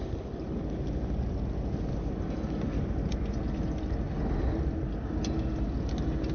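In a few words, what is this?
boat engine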